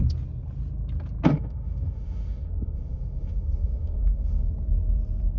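Car heater blower running loud inside the car cabin over a steady low rumble, its faint hum rising slightly in pitch partway through. A single brief sharp sound about one and a half seconds in.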